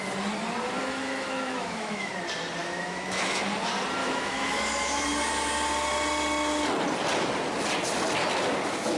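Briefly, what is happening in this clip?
A CCC Amrep front-loader garbage truck hoists a steel dumpster over its cab on hydraulic forks and dumps it into the hopper.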